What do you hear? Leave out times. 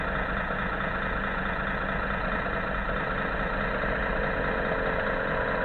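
Radio-controlled model trucks running with a steady engine-like hum.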